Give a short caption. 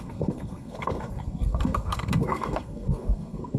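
A mob of ewes moving through sheep yards: many small hooves knocking irregularly on dirt and stones, a continuous scattered clatter.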